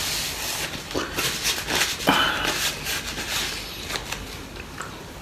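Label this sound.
paper napkin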